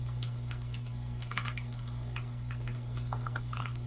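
Typing on a computer keyboard: irregular key clicks, in a quick run about one and a half seconds in, over a steady low hum.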